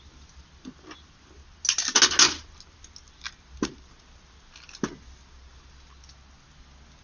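A short burst of scraping and crackling about one and a half seconds in as the plastic outer sheath of a power cable is cut and worked with a knife, followed by a few faint scattered clicks.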